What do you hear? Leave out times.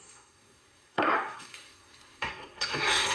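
Metal clanks and clinks from a lathe's tailstock being worked by hand.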